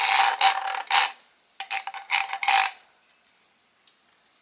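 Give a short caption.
Ground coffee being shaken from a glass jar into a paper-lined ceramic pour-over dripper, the glass rubbing and scraping on the dripper's rim.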